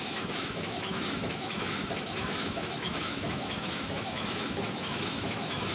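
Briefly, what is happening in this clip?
Wire mesh welding machine running in production: a steady, dense rattle of rapid clicks over a hiss from its welding heads and wire feed.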